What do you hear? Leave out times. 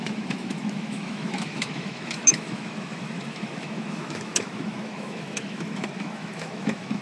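Miniature railway train running, heard from on board: a steady rumble of the moving carriage with frequent, irregular clicks and rattles from the wheels and coupling gear.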